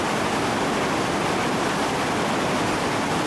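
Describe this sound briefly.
Steady rush of whitewater rapids, a river pouring over and around boulders.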